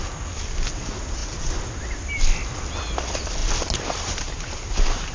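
Footsteps crunching through dry leaf litter and undergrowth, with twigs and branches rustling and scraping against the walker. A sharp snap about three and a half seconds in.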